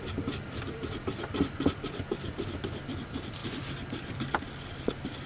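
Hand wire brush scrubbing surface rust off the round steel bar of a vintage watchmaker's lathe: faint, quick back-and-forth scratching strokes, about four a second, with a few light knocks of the metal in between.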